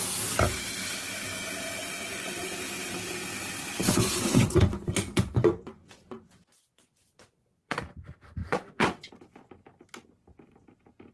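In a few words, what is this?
water tap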